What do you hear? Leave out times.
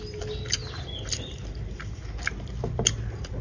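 Crunching of crisp-skinned grilled fish.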